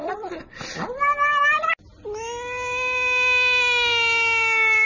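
Cats calling: first short, wavering meows that break off abruptly, then after a brief gap a second cat starts one long, steady yowl that sinks slightly in pitch and holds on.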